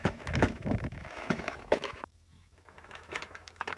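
Plastic container cracking and crackling as a car tyre rolls over and crushes it: a quick run of sharp cracks, with a sharp snap about two seconds in.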